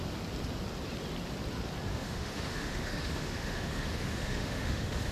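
Steady wind noise rumbling on the microphone outdoors, an even hiss with no distinct events.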